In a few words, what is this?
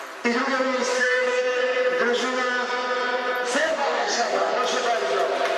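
applause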